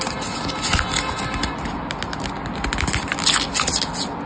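Crackling, rustling paper and light clicks as a backing sheet of self-adhesive dots is handled against a plastic high chair tray, loudest about a second in and again around three seconds.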